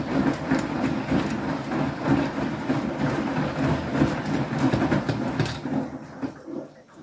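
Beko WTK104121W washing machine drum turning fast with a wet load, water and clothes sloshing and tumbling against the drum in its fast Powerstream wash action. The churning dies away over the last second or so as the drum slows.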